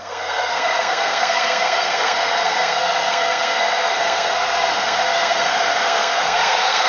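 Handheld hair dryer switched on and coming up to speed within about a second, then running steadily: a loud rush of air with a steady whine in it. It is blowing dry the lace glue spray on a lace-front wig's edges.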